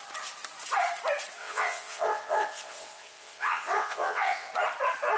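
Boar-hunting dogs barking and yelping in short, high calls. A few are spaced out at first, then a quicker string of them comes in the last two seconds.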